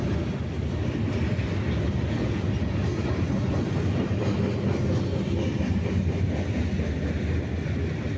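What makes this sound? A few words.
train horn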